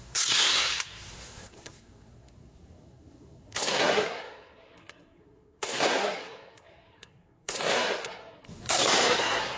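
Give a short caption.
Single rifle shots from 5.45×39 AK-74-pattern rifles, some fired through a Resilient Putnik suppressor.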